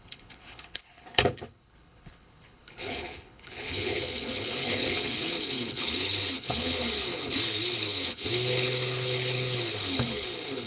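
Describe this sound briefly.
Two Lego Mindstorms motors driven through RC motor controllers, whining and humming as the transmitter sticks speed them up and slow them down, their pitch rising and falling.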